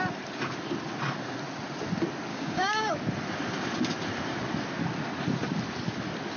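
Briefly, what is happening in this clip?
Open-sea ambience heard from a boat: a steady wash of waves and wind.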